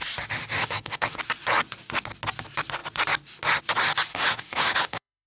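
A pen scratching out handwriting in quick, irregular strokes that come several to the second, some louder than others. It cuts off suddenly shortly before the end.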